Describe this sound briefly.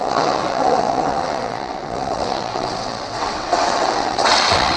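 Roller hockey play in a large hall: a steady rumble of skate wheels and spectator murmur, broken several times by sharp knocks of stick on ball and ball against the boards.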